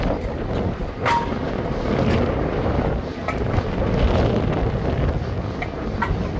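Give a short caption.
City street ambience with wind buffeting the microphone.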